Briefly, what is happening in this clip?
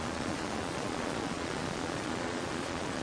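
Falling water from two waterfalls, a tall fall dropping into a rock pool and a smaller cascade, blending into one steady, even rush.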